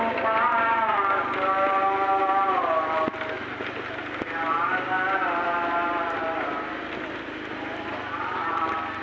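A voice singing or chanting in long, wavering held notes, in three phrases with short breaks between, over the steady low hum of a Honda scooter ridden slowly.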